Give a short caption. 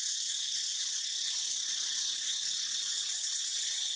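A steady, high-pitched chorus of insects, a continuous buzz with a fast, even pulsing.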